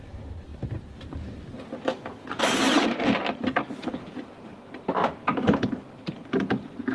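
Cordless drill/driver running in short bursts, driving the lid screws of an automatic antenna tuner's plastic case, with the loudest burst about two and a half seconds in, amid clicks and handling of the case.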